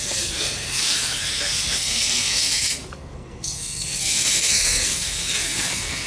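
A steady, high-pitched hiss, like air spraying. It cuts out abruptly for about half a second a little after two and a half seconds in, then comes back louder.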